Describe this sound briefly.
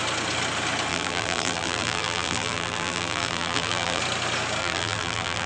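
Farm tractor's diesel engine running steadily under load as it pulls an implement through the field.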